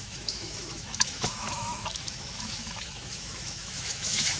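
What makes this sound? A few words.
animal call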